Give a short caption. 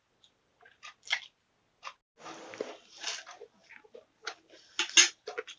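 Close-miked eating sounds from a person eating Maggi instant noodles: many short wet mouth clicks and smacks of chewing, with a few longer slurps as strands are drawn in.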